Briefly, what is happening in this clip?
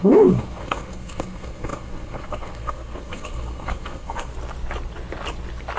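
Close-miked chewing of a fried seaweed roll dipped in tteokbokki sauce with sesame leaves.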